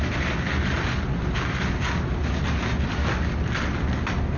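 Thin sheets of tissue paper rustling softly as they are handled and lined up in a stack, with a few brief crisp crackles.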